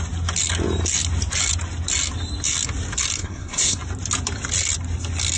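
Ratchet wrench clicking in repeated strokes, about two a second, as a bracket bolt is undone, over a steady low hum.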